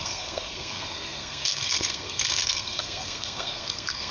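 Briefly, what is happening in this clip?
A person chewing and crunching roasted quail and fresh orange leaves: irregular crisp bites and crunches, close to the microphone.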